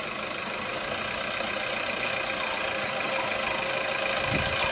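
Safari jeeps' engines running faintly as the vehicles creep slowly along a dirt track, a steady low-level hum with faint chirps over it.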